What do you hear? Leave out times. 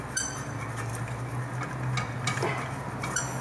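Light metallic clinks and ticks, about seven spread irregularly, from a brake caliper piston wind-back tool being turned by hand to screw the rear caliper piston back in. A steady low hum runs underneath.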